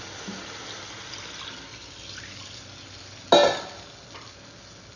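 Water poured from a stainless steel bowl into a pot of sautéed chicken, splashing and hissing over the hot oil. About three and a half seconds in, a single sharp metallic clank rings briefly.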